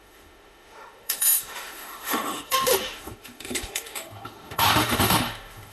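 A steel spoon and stainless-steel spice tins clinking and clattering, several sharp metallic knocks with the loudest clatter about five seconds in.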